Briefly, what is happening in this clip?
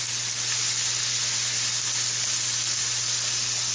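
Spicy marinated pork slices sizzling steadily in a hot frying pan with onion, garlic and carrots.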